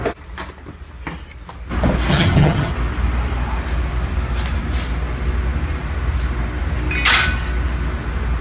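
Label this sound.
camera shutter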